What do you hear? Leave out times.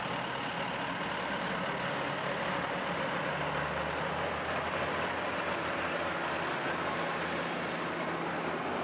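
Farm tractor engines running hard at a tractor pull: a loud, steady engine drone.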